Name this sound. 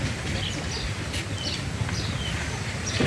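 animal calls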